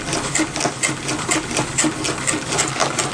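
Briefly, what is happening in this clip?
Hand-cranked automaton's newspaper-covered crankshaft and cams turning, giving a rapid, even mechanical clatter of clicks.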